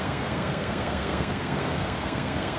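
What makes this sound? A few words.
stream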